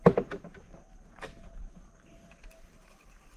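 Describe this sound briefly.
A hand slapping the river surface beside a boat.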